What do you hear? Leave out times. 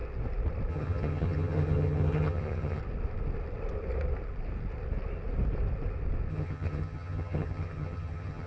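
Wind buffeting the microphone of a Cycliq bike camera on a moving road bicycle: a loud, steady low rumble with road and tyre noise, broken by a few sharp clicks.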